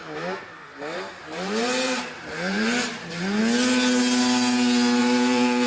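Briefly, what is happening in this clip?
Snowmobile engine revving up and down in repeated surges.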